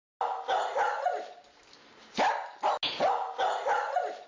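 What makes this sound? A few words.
dog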